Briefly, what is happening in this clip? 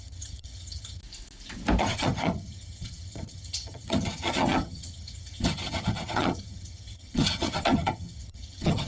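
Kitchen knife chopping cooked sausage links and patties on a plastic cutting board.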